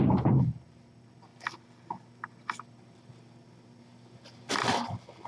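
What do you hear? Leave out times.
A few knocks and thumps in a small room.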